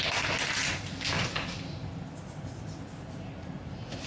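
Crinkling rustles of a plastic pouch of fine-grain pink salt being handled, several in the first second and a couple more just after.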